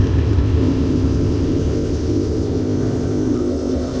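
Kawasaki four-cylinder 400 cc motorcycle engine powering a quad under acceleration, its pitch rising steadily from about a second in and levelling off near the end.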